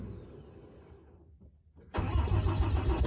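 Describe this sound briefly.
Cummins inline-six diesel cranking in about nine short bursts that die away between tries.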